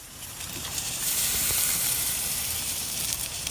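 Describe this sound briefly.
Shrimp and frog legs sizzling in aluminium-foil trays on a grill while lemon juice is squeezed over them.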